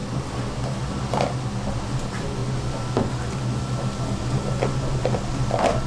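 A steady low mechanical hum with scattered knocks and clicks, several seconds apart, of things being handled.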